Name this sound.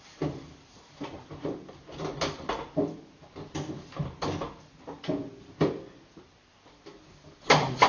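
microwave casing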